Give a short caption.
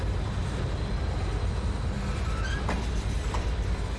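Freight train cars rolling slowly past close by.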